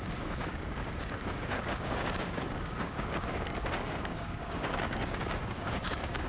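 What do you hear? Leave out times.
Steady wind rush buffeting a handlebar-mounted camera's microphone as a road bike rides at about 30 mph, with a few faint clicks.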